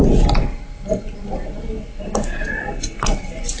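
A few faint, sharp clicks at uneven intervals: a stylus pen tapping on a touchscreen while a guide line is drawn along an on-screen ruler.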